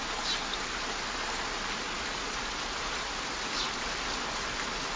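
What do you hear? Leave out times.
Steady rain falling, an even hiss with occasional single drops ticking out above it.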